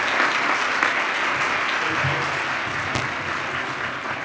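Audience applauding, the clapping easing off slightly toward the end.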